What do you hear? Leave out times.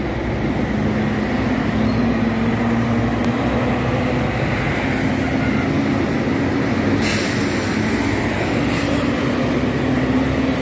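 Intercity coach's diesel engine running as the bus pulls away and drives past.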